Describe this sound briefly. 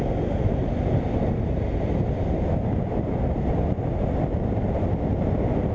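Steady wind rush over the microphone on a moving BMW F800GS motorcycle, with the bike's running noise underneath. The sound stays even and muffled throughout.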